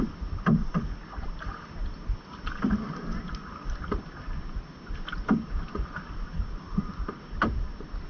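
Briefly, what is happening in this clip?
Canoe being paddled.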